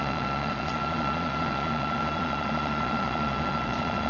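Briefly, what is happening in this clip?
Diesel engine of a Unimog FLU419 SEE running steadily at a constant speed.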